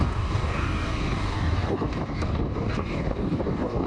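An engine running steadily: a low rumble with a faint whine that rises slightly in pitch over the first second or so.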